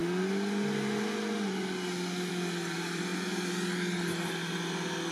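1978 VAZ-2101 Zhiguli engine running at high revs. The revs climb sharply at the start, ease slightly about two seconds in, then stay up without dropping back. The commentator puts this down to a jammed throttle.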